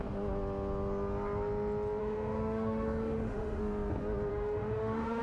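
Kawasaki Z1000's inline-four engine with an aftermarket Arrow exhaust, pulling steadily under way. Its note climbs slowly, dipping briefly twice near the middle.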